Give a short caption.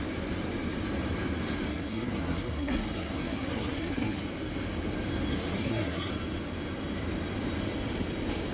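Freight train of container flat wagons rolling slowly past: a steady rumble of wheels on rail.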